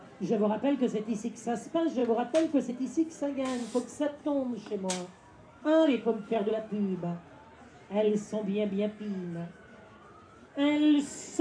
Esplanade, Saint-Omer, France - St-Omer - ducasse
St-Omer (Nord)
Ducasse - fête foraine
Ambiance - extrait 1
Fostex FR2 + AudioTechnica BP4025